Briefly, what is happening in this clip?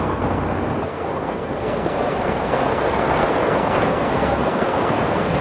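Motorcycle running at a steady cruising speed on a gravel road, its engine partly buried under heavy wind rumble on the microphone.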